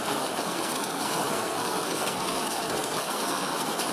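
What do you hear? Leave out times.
Small waterfall rushing steadily over rocks, a dense even splashing noise.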